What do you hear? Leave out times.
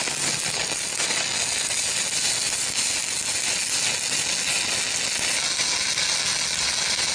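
Shielded metal arc (stick) welding with a 1/8-inch 7018 electrode, running a fill pass in a horizontal groove joint. The arc crackles and sizzles steadily and evenly.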